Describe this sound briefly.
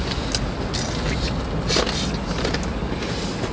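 Steady low hum inside a car cabin, with scattered small clicks and crackles as two people eat takeout food from a plastic clamshell container.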